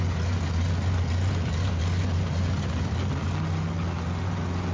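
Pontiac Firebird drag car's engine idling with a loud, steady low rumble; a second, higher steady tone joins about three and a half seconds in.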